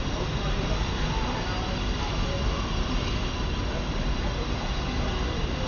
Sound effects > Human sounds and actions
MALLORCA TOWN 01
Recorded around a mixed-use neighbourhood of Palma in the early evening. A side street near a busier main road. Recorded with a Zoom H6, compressed slightly
foley, mallorca, ambience, town